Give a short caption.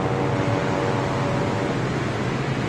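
Steady rushing noise aboard a ship under way, with a low hum and faint pitched tones that fade in and out.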